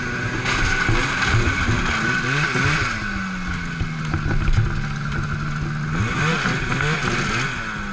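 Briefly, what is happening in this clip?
Snowmobile engine running at low, varying revs while the sled is driven slowly up onto a trailer, its pitch rising and falling.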